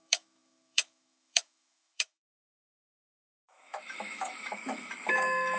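Antique pendulum clock ticking: four sharp ticks a little over half a second apart over the fading tail of a low ring, then a pause of about a second and a half. The ticking starts again, faster and busier, and a ringing chime of several tones strikes about five seconds in and rings on.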